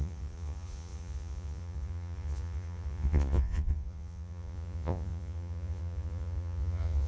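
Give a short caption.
A small-engine carburetor being handled and taken apart: a few sharp metallic clicks.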